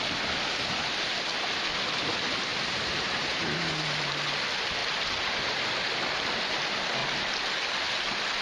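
Lake Superior waves surging and splashing over the shoreline rocks: a steady, unbroken rushing of water.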